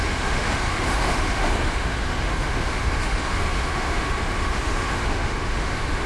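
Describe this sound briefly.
Hankyu 8000 series electric train running on the line.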